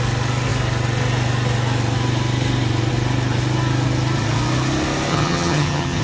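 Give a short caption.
Benzhou four-stroke scooter engine idling steadily.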